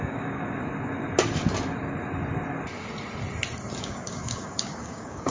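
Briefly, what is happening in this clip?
Mustard seeds, urad dal and cumin sizzling in hot oil in a non-stick kadai for a South Indian tempering.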